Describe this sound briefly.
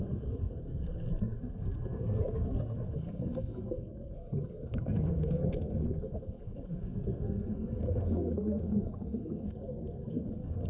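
Underwater gurgling and rumbling of scuba divers' exhaled air bubbles and regulator breathing, heard through an underwater camera housing.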